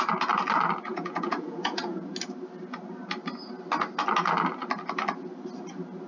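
Computer keyboard typing: two quick runs of keystrokes, each about a second and a half long, entering figures, with a few single key taps between them.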